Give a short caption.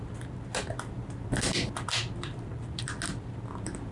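LEGO Technic plastic parts clicking and snapping as a small worm-gear assembly is handled and pressed onto pins and axles: irregular sharp clicks.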